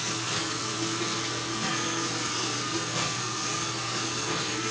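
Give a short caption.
Steady machine hum with a few constant tones, like a running fan or motor in a shop, with faint clicks of small metal parts being handled in the differential.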